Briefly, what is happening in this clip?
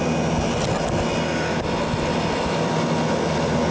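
Walk-in cooler condensing unit running: the refrigeration compressor and condenser fans hum steadily.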